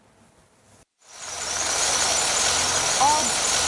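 Outdoor vehicle ambience fades in about a second in: a steady rumble of a truck engine running, with a faint voice.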